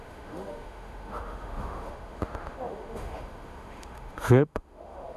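Mostly voices: faint laughing and brief vocal sounds over a steady low background, then a single loud shout of "RIP!" near the end.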